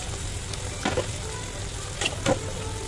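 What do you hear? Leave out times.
Spiced fish broth bubbling at a boil in a pan, with a handful of sharp pops and clicks scattered through it.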